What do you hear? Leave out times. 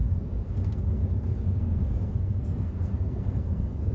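Cabin noise of a moving car: a steady low engine and road rumble.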